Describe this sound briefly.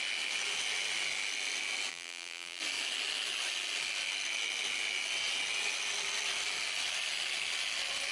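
Dual-action polisher with a foam pad running steadily against car paint: a continuous motor whine and pad hiss during a machine-polishing paint enhancement.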